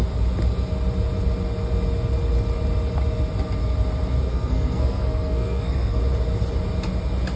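Steady low rumble of a jet airliner heard inside the passenger cabin, with a faint steady engine hum above it.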